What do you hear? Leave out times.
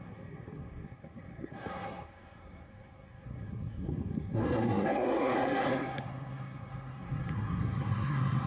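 A Nathan K5HL air horn on a GE ES44C4 diesel locomotive sounds three blasts.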